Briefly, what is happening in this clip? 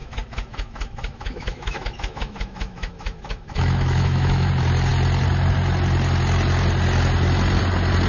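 Homemade mini tractor's engine chugging with a rapid, even beat as it drives along.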